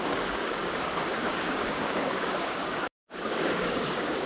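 River water running steadily, an even rushing flow. It drops out to silence for a moment about three seconds in.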